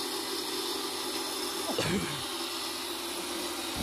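Electric pressure washer motor running with a steady hum, with a short clatter about halfway through and a thump near the end.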